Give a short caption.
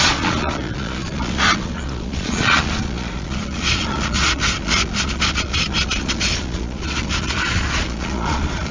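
A rag wiped and rubbed around the oil drain hole of a BMW R1200RT's engine sump by a gloved hand, giving a run of short, irregular rubbing and scuffing sounds.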